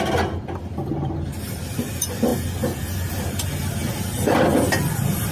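Hand tools working the bolts of a truck's driveshaft flange at the differential: metal scraping and a sharp click near the end, over a steady low hum.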